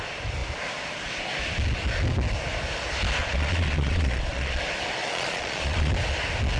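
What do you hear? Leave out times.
Airbus A320's CFM56-5B jet engines running at idle as the airliner taxis in, a steady jet hiss. Under it a heavy low rumble swells and drops away irregularly, like gusts of wind.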